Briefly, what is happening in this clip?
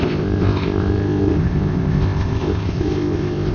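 Pit bike engine running under way on a dirt trail, the revs repeatedly rising and falling as the throttle is opened and closed, heard close up from on the bike, with some rattling from the bike.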